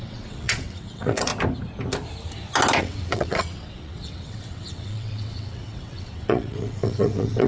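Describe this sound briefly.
Ratchet wrench clicking in short bursts of rapid strokes as a 12 mm bolt is turned loose.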